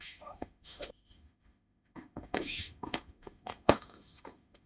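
Cricket ball knocking practice: a string of sharp, unevenly spaced knocks as the bat strikes the ball and the ball bounces on the concrete and rebounds off the brick wall.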